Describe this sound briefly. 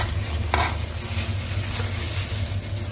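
Kitchen knife cutting raw fish on a wooden cutting board: scattered light taps and scrapes.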